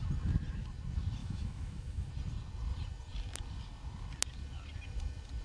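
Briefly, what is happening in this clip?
Two impala rams sparring.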